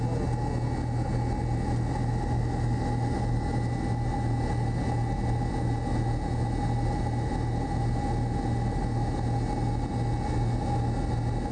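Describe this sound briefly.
Cabin noise inside a McDonnell Douglas MD-83 taxiing: its tail-mounted Pratt & Whitney JT8D-219 turbofans running steadily at low power. A level low drone with a thin steady whine on top.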